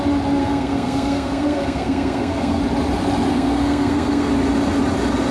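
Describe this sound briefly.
JCB tracked excavator's diesel engine running under load as the machine digs and swings, with a steady droning hum over a rumbling clatter.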